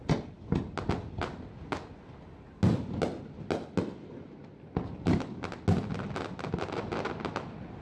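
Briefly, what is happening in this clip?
Fireworks display: aerial shells bursting in sharp bangs at irregular intervals.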